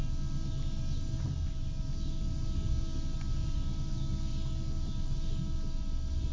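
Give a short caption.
Steady electric whine of a bass boat's bow-mounted trolling motor, several steady tones together, over a low rumble.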